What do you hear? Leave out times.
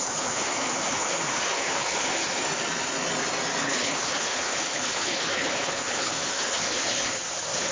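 Oxy-acetylene torch flame burning with a steady, loud hiss while it heats a steel bar.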